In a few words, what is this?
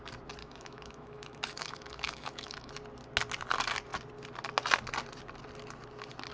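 foil wrapper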